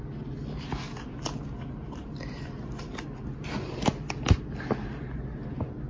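Pages of an NFPA code book being leafed through: paper rustling with scattered sharp flicks and clicks, the loudest a little after the middle.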